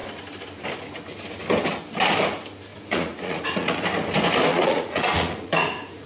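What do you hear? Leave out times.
Metal kitchen utensils clinking, knocking and scraping against a steel pan and bowl.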